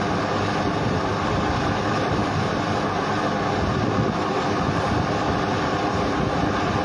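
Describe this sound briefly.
Military helicopter hovering: a steady, loud drone of rotor and engine, with several steady tones in it.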